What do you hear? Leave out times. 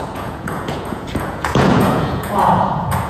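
Table tennis balls clicking against bats and the table in quick rallies, the hits coming in irregular runs.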